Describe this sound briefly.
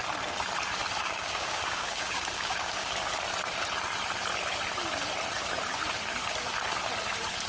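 Water rushing and swirling steadily down a whirlpool vortex.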